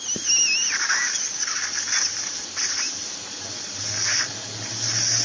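A high, wavering whistle that fades out about one and a half seconds in, followed by faint hissing and a low steady hum, from the operating-room sound of the surgery.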